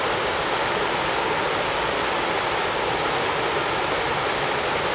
得子口溪, Jiaoxi Township - Stream sound
Stream sound
Zoom H2n MS+ XY